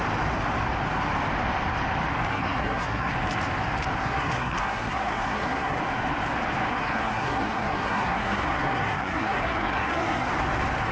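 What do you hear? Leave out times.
Road traffic on a wide city street: vehicles passing.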